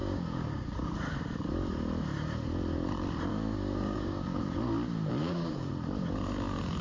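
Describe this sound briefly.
Off-road dirt bike engine running hard, its pitch rising and falling over and over as the throttle opens and closes.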